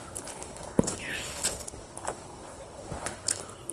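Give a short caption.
A person chewing a mouthful of rice mixed with chicken curry.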